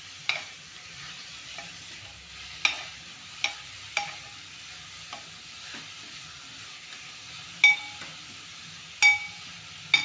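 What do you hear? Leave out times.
Grated carrot frying in ghee in a metal pot.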